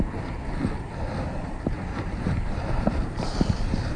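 Wind buffeting an action camera's microphone on a moving fixed-gear bicycle, over steady tyre and road rumble, with a few light clicks and rattles scattered through.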